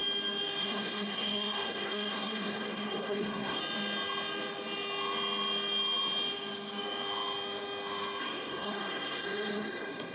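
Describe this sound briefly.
CNC engraving machine's spindle running with a steady whine while its bit grinds into a green stone under a water coolant jet.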